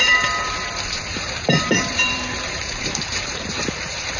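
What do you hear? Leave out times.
Wood fire crackling in an outdoor stove, with several sharp metallic clanks that ring on as split logs are loaded into the metal firebox.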